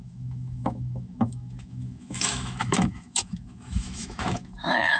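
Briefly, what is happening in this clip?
Hands unfastening and pulling out an old Shurflo RV water pump: a string of sharp clicks and knocks from its plastic fittings, wires and housing.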